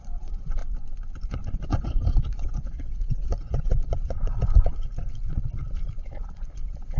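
Underwater recording: a low rumble of moving water with frequent clicks and knocks, most of them around the middle, as a diver handles a speared barracuda and his gear.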